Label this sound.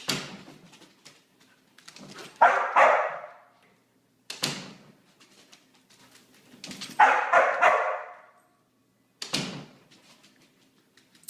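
dog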